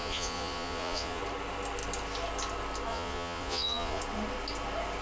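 Cumin seeds frying in hot ghee, giving off scattered small ticks and pops over a steady low hum.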